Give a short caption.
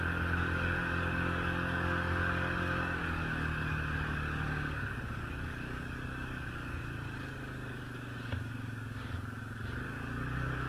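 Engine of a vehicle being ridden along a snowy trail, running steadily at cruising speed.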